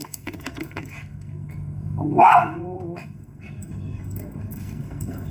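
A small dog barks once, loudly, about two and a half seconds in, with scattered light clicks and crackles before and after it and a faint steady low hum underneath.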